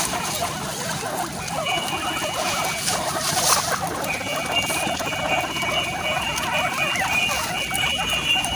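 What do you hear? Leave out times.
A crowd of guinea pigs eating freshly cut grass: continuous crunching, nibbling and rustling of stalks as they chew and pull at the pile.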